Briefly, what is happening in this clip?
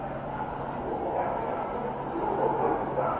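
A dog barking and yipping among the chatter of a crowded indoor hall, with a steady low hum underneath.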